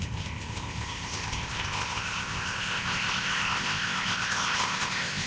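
HO-scale model diesel locomotives running on DC: the electric motors and gearing whir and the wheels roll on sectional track. It grows steadily louder as the train gets under way.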